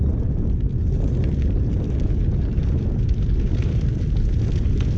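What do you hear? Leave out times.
Wind buffeting the microphone of a camera on a moving bicycle, a steady low rumble mixed with tyre noise on the path, with scattered light ticks and clicks from the bike and gravel.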